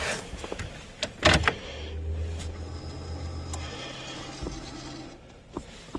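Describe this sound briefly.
Clicks, knocks and rustling in a pickup cab as the steering column and controls are handled.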